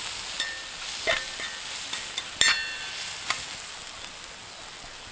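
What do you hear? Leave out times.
Meat and vegetables sizzling in a frying pan on a camping gas stove, with metal tongs clicking against the pan as the food is stirred.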